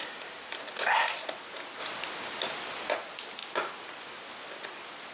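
Irregular light clicks and taps of fingers working display wiring into the plastic screen frame of a Dell Inspiron 1545 laptop, the two sharpest about three and three and a half seconds in.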